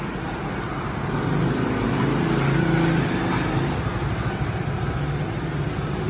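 Steady low mechanical hum over a rumbling background, growing a little louder about two seconds in and then holding.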